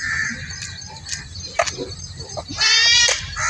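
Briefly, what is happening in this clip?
Farmyard poultry: hens clucking and a rooster crowing.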